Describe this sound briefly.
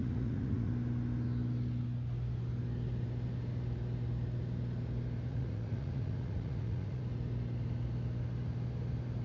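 Small propeller plane's engine and propeller droning steadily, heard from inside the cabin, with slight shifts in tone and level a few times along the way.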